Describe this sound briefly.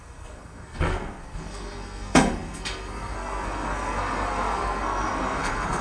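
Deve/Schindler hydraulic elevator with door sounds.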